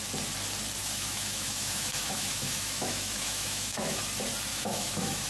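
Shredded vegetables and beef sizzling steadily in a wok while a wooden spatula stirs them, scraping and knocking against the pan several times in the second half.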